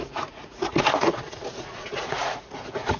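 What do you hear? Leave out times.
A stiff cardboard product box being forced open by hand: flaps scraping, crinkling and tearing, with scattered sharp clicks and knocks as it is handled.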